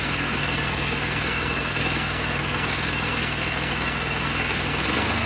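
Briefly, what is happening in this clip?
Tractor engine idling steadily throughout.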